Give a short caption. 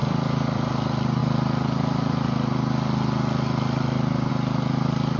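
Engine of a Vari two-wheel walking tractor running steadily under load as it pulls a tine cultivator through the soil.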